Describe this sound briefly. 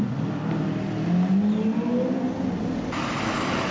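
Supercar engines in slow city traffic, among them a Lamborghini Aventador's V12, rising and falling in pitch as they rev.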